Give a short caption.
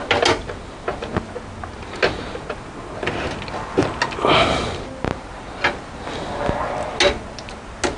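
Irregular clicks and taps of plastic power connectors and wires being handled inside an open metal PC case, with brief rustling of the cable bundles.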